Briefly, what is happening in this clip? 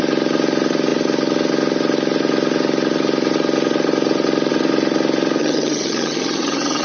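Belt-driven circular sawmill (serkel) running steadily while sawing a waru log, its drive engine giving a constant note.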